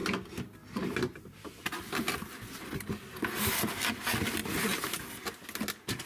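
Hands rummaging in a cardboard toy box: packaging rustling, with scattered light knocks and clicks and a burst of rustling about halfway through.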